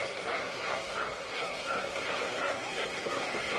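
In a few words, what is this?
model train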